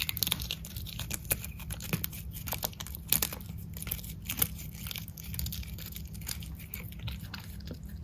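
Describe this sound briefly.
Ragdoll cat licking and chewing a lickable paste treat from a squeezed plastic tube: a run of quick, irregular wet clicks and smacks, with light crinkling of the packet.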